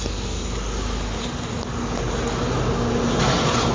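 Kubota E7 single-cylinder horizontal diesel engine on a walking tractor running steadily, with a few sharp clicks; a steady hum gets a little louder from about halfway.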